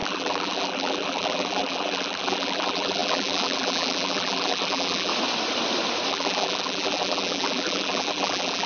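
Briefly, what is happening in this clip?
Water of a shallow rocky stream running and splashing over small cascades between boulders, a steady, even sound throughout.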